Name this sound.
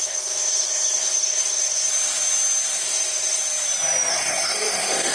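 vacuum cleaner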